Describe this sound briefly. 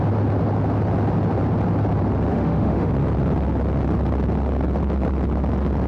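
Loud, steady in-flight cockpit noise of a light aircraft.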